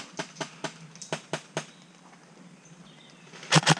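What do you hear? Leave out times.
Airsoft electric rifle (HK416 AEG) firing.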